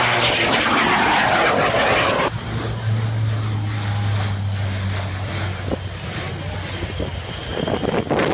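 A red aerobatic biplane's propeller engine passing low overhead, its pitch falling as it goes by. About two and a half seconds in, it cuts suddenly to a C-130 Hercules four-engine turboprop flying past with a steady low propeller drone.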